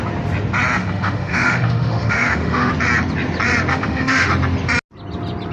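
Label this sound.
duck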